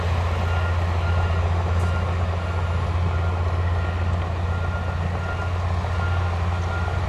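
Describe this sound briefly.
Heavy diesel engines of earthmoving machines (bulldozer and dump trucks) running steadily with a low drone.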